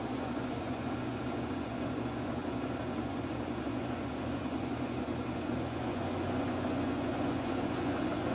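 Small wood lathe's electric motor running steadily with a pen blank spinning, while 400-grit sandpaper rubs on the blank to flatten a built-up CA glue finish.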